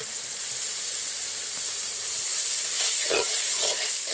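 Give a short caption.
Green chillies and onions sizzling in a hot aluminium wok while a metal spatula stirs and scrapes the pan in runs of short strokes.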